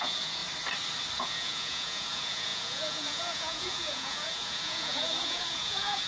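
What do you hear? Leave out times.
Band saw in a sawmill running and cutting through a large wood slab, a steady high-pitched hissing whine.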